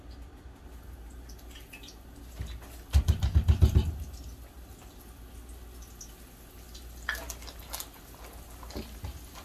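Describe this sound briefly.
Chicken pieces being shaken in a plastic bag of flour.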